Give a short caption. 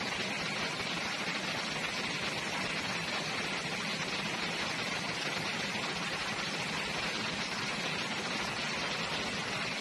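Heavy rain falling steadily: a dense, even hiss with no let-up.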